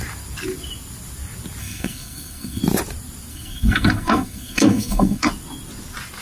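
A scattering of sharp clicks and light knocks, as a hand handles a car's door and window frame, bunched together from about three and a half to five and a half seconds in.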